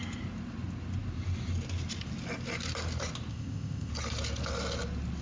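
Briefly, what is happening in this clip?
Safety wire being threaded through bolt heads on a wheel hub: the thin wire scrapes and clinks against the steel bolts in scattered short sounds. A steady low hum runs underneath.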